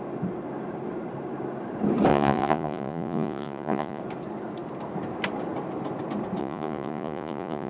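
Steady engine and road noise heard from inside a truck cab while driving on the highway. About one and a half seconds in there is a short, louder burst of noise, followed by a few sharp clicks and a run of faint ticks in the second half.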